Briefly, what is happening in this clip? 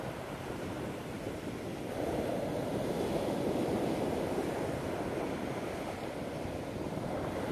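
Ocean surf breaking and washing up the beach, a continuous rush that swells and eases with each wave. Wind buffets the microphone, more roughly in the later part.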